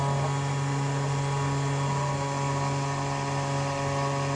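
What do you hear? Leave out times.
Small CNC machine running a test on a printed circuit board: a steady multi-tone hum and whine from its motors, the tones shifting slightly now and then.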